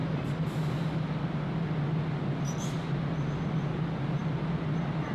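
DART Kinki Sharyo electric light rail train moving slowly into the station: a steady low hum over even running noise, with two brief high hisses, about half a second in and about two and a half seconds in.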